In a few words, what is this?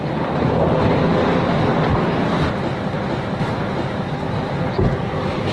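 traffic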